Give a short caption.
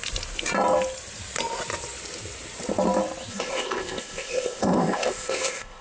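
Turmeric-coated potato cubes sizzling as they fry in a little oil in an aluminium kadai, while a metal spoon stirs and scrapes against the pan to scoop them out.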